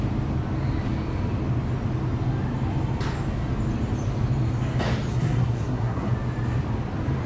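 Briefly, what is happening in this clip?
Steady low hum of a grocery store's refrigerated display cases and ventilation, with scattered short clicks.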